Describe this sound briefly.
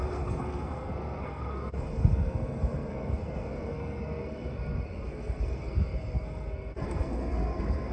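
A vehicle's engine runs steadily with a low rumble.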